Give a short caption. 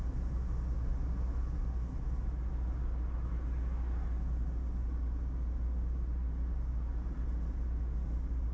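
Steady road and engine rumble inside a moving car's cabin, heard while the car is driven at road speed.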